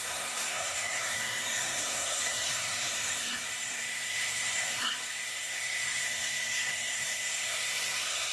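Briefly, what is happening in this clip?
CNC wood router's HITECO spindle running at high speed while its bit carves a relief into a wooden panel: a steady high whine over hissing cutting noise and a low hum.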